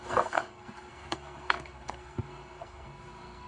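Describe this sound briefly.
Scattered knocks and clicks of objects being handled and set down on a wooden desk.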